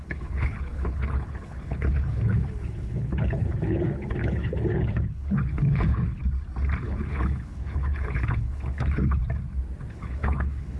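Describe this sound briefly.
Sea water sloshing and splashing around a surf kayak as it is paddled through the surf, with wind buffeting the camera's microphone and giving a heavy, unsteady low rumble.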